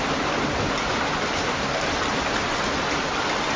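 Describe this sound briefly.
Steady, heavy rainfall in a rain storm.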